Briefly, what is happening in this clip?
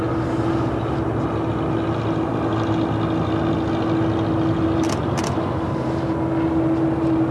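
Boeing 787 on the ground running with a steady jet drone and a constant mid-pitched hum.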